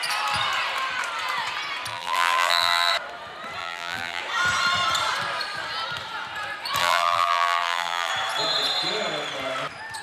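Basketball being dribbled on a hardwood gym floor in regular low thuds, under spectators shouting and cheering.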